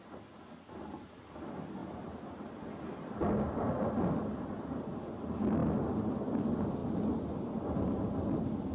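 Thunder from a nearby thunderstorm over steady heavy rain. A low rumble builds, breaks suddenly into a loud clap about three seconds in, and rolls on, loudest around five and a half seconds in, then slowly fades.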